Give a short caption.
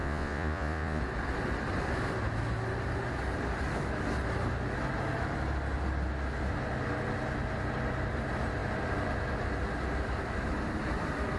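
ZSU-57-2 self-propelled anti-aircraft gun on the move, heard on board: its V-12 diesel engine running steadily under load while the steel tracks clatter over gravel.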